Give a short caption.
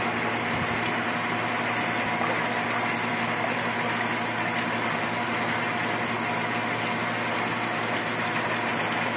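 Roller-bed sludge dewatering machine running steadily: a constant motor hum with a couple of steady whining tones over an even hiss.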